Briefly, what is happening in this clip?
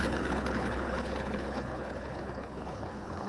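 H0-scale model train running on the layout's track: a steady rattle of wheels on the rails with faint clicks, slowly fading away.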